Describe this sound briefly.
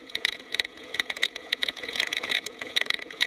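Heavy rain falling: a dense, irregular patter of drops over a steady high-pitched hum.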